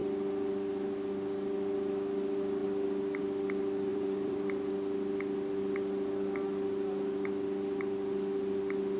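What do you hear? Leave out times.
Steady low electrical hum.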